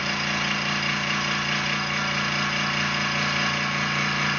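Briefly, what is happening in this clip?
A Delta 15-inch scroll saw running steadily, its reciprocating blade cutting through a thick pine block, with a constant motor hum under the sawing.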